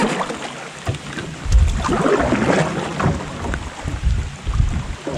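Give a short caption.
Canoe paddling on a calm river in light rain: paddle strokes dipping through the water with light splashing and a few low thumps, over a steady hiss of rain on the water and faint voices of nearby paddlers.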